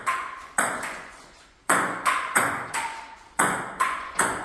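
Table tennis rally: a plastic ball struck back and forth, a quick run of about ten sharp pings off the bats and the table, coming in groups of two or three, each ringing out briefly in the room.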